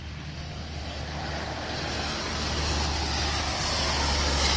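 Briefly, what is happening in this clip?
Lockheed C-130H Hercules with four Allison T56 turboprop engines passing low overhead.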